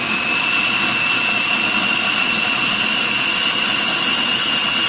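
Electric food processor running steadily, its motor whining with a pitch that creeps slightly upward as it grinds a wet paste of chilies, tomatoes, turmeric, garlic and shallot.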